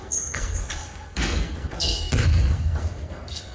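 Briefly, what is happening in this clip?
Basketball bouncing on a hardwood gym floor.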